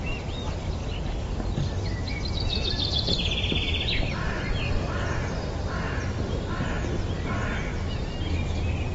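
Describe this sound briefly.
Songbirds singing.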